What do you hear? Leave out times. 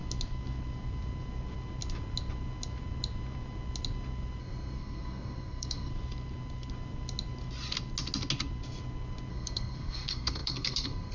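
Computer mouse clicks and keyboard key presses.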